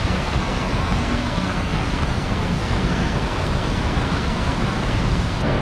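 Steady rain, an even hiss with a low rumble underneath.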